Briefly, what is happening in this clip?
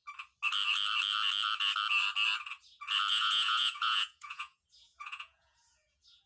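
Khiat i-mo frogs (เขียดอีโม้) croaking in long trains of rapid pulses.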